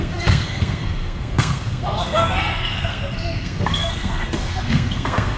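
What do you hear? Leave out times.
A volleyball rally on a hardwood gym court.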